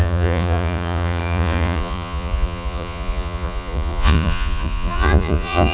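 Passenger van running, heard from inside the cabin as a steady low rumble with road noise, with a few sharp knocks and rattles in the last two seconds.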